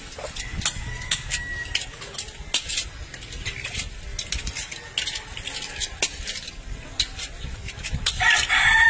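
Scallop shells clicking and clinking as they are handled and opened by hand on a table heaped with them. A rooster crows near the end.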